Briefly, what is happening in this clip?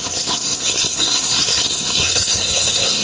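Stick (arc) welding on steel bar: the electrode's arc crackles and sizzles steadily as the bead is laid.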